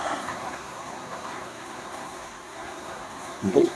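Steady background hiss of noise, even and unbroken, under a pause in conversation; a man's voice starts up near the end.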